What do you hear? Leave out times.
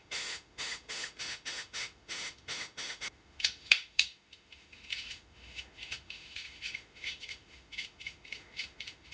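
Aerosol parts cleaner spraying in three long hissing bursts.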